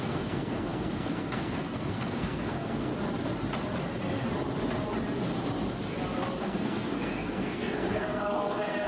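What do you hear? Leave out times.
Kintetsu limited express electric train in an underground station, running along the platform with a steady rumble of wheels on rail that echoes in the enclosed station.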